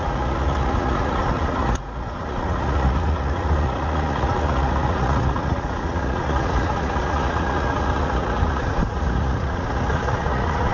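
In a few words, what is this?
semi truck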